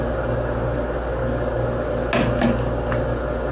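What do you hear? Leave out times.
Metal ladle clinking against a steel pot as broth is ladled over a whole chicken simmering in it: five sharp clinks at uneven intervals, over a steady low hum.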